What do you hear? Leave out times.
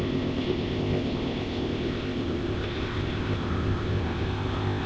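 Canadian Pacific diesel freight locomotive running as it approaches, a steady engine rumble with wheel and rail noise that grows gradually louder as the train draws nearer.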